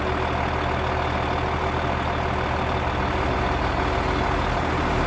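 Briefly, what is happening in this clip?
Recorded engine sound laid over the toy scene: a vehicle engine idling steadily.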